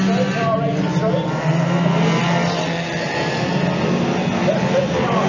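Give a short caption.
Several banger race cars' engines running and revving together as they lap a shale oval.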